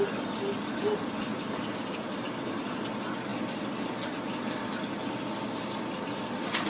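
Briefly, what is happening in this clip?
Kitchen faucet running steadily into a stainless steel sink as dishes are washed.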